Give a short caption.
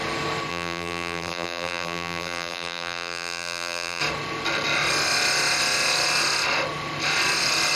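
Wood lathe running with a steady hum while a hand-held turning tool cuts the spinning wooden spindle blank in repeated passes.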